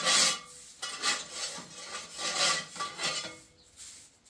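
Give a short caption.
Stiff brush scrubbing a rough concrete floor in uneven rasping strokes.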